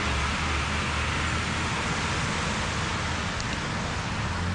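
Steady hiss of heavy monsoon rain and traffic on a flooded road, with a low, steady engine rumble underneath.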